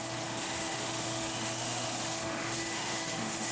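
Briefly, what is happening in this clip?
Vacuum cleaner running steadily through its hose and crevice-tool wand: a constant rushing drone with a steady whine.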